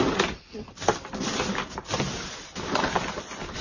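Rummaging through a pile of assorted items by hand: rustling and light clicks and knocks as things are moved aside.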